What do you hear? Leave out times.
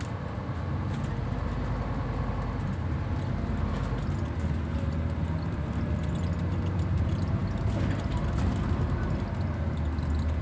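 Scania-engined Enviro 400 double-decker bus heard from the passenger saloon while driving: a steady low diesel drone, with a whine that rises in pitch several times as the bus accelerates through its gears.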